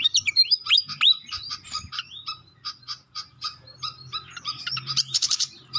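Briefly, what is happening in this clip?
Malaysian pied fantail singing: several bursts of rapid, squeaky chirping notes with short pauses between them.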